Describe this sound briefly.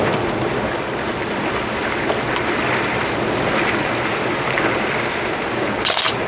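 Steady outdoor background hiss with faint scattered ticks.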